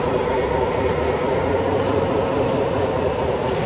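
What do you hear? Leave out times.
Remote-control construction models running: a steady mechanical drone of their motors and gearing.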